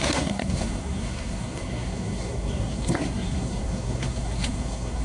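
A brief rustle of plastic sheeting at the start as someone moves past it, then light handling of paper seed packets with a sharp click about two and a half seconds in, over a steady low hum.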